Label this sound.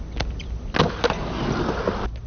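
skateboard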